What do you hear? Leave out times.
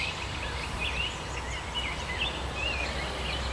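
Songbirds chirping and singing in spring woodland: many short, quick rising and falling calls.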